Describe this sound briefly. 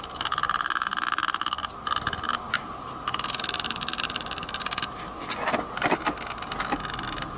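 Fine scenic scatter (tile grout and earth blend) being sprinkled onto a model canal bed.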